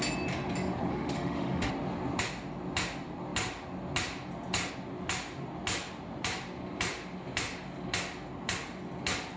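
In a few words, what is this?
hammer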